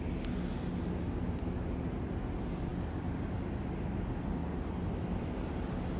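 Ship engines and machinery running with a steady low drone, several deep hum tones over a rushing noise.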